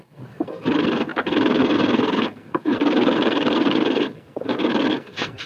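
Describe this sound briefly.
A modified nail-buffer file rubbed back and forth along a metal guitar fret wire in three spells of rasping, the last one short, to grind the flattened fret back to a rounded crown.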